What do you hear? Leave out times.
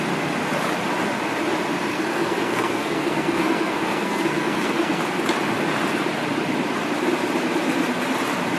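Steady mechanical noise of a running tomato sorting and packing line, with conveyors carrying the tomatoes.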